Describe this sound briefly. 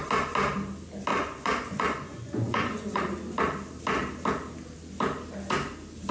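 Kitchen knife slicing a cucumber on a wooden chopping board.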